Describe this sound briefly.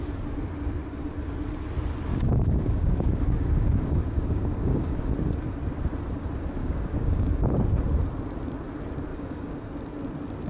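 Wind on the microphone and road rumble from a moving bicycle on a paved path.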